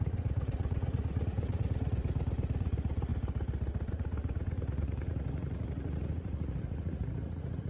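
1936 Harley-Davidson VLH flathead V-twin running with a rapid, steady beat as the bike pulls away and rides off, fading with distance over the last few seconds.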